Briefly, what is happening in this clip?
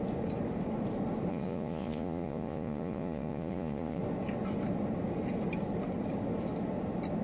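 Steady low hum of a car cabin, with faint scattered clicks of close-up chewing as pizza is eaten.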